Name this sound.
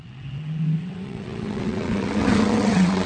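diesel truck engine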